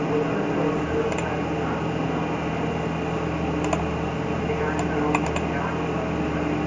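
A handful of faint computer mouse clicks, with a quick cluster of three or four about four and a half seconds in, over a steady electrical hum and hiss.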